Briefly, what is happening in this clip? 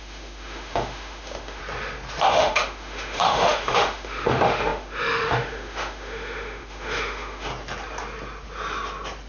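Kitchen knife cutting bell peppers on a plastic cutting board: irregular knocks and taps of the blade on the board.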